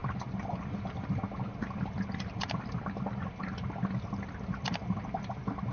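Underwater ambience: a dense, muffled water rumble with scattered crackles and a few sharp clicks.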